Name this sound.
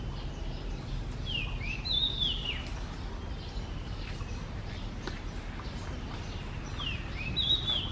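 bird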